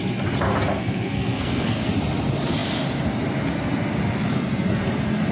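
Kobelco crawler excavator's diesel engine running steadily under work, with a single knock about half a second in.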